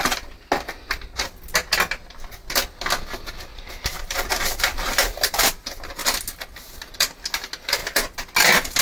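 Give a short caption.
Paper and foil packaging handled: a cardboard yeast box opened and a foil yeast sachet crinkled and cut with scissors, a run of irregular rustles, crinkles and clicks.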